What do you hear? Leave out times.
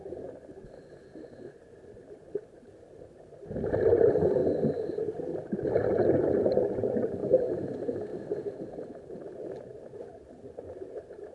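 Scuba regulator exhaust bubbles, heard underwater.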